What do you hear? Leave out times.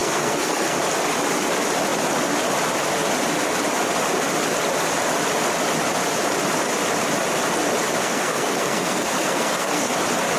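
Shallow stream running over rocks and a small cascade: a steady rush of water.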